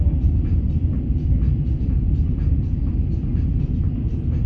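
Steady low rumble of a KLIA Transit electric train running at speed, heard from inside the passenger cabin.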